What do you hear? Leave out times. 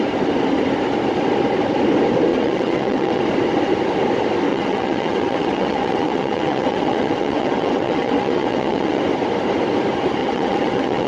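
Nagoya Municipal Subway 6000-series train running between stations in the tunnel, heard from inside the car.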